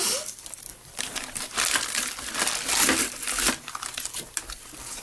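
Packaging being handled and unwrapped, crinkling and rustling in irregular bursts, with a sharper crackle about three seconds in.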